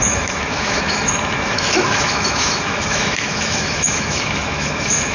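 Outdoor ambience: short high-pitched chirps repeating roughly once a second over a faint steady high hum, with a few sharp clicks scattered through.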